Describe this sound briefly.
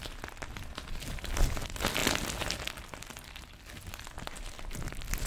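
Hands stretching, squeezing and pressing clear slime packed with small round beads and star-shaped sequins, giving a dense crackling and crinkling that comes in waves with brief lulls.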